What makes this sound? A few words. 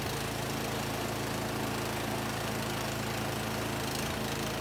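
snowblower engine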